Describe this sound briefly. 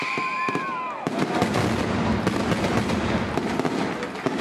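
Aerial fireworks barrage: dense rapid bangs and crackling.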